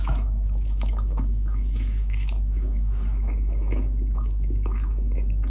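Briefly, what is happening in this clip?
A person chewing and biting into bread with beans close to the microphone, with irregular wet smacks and soft crunches, over a steady low hum.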